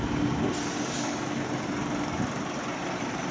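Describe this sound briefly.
Budapest trams standing at a stop.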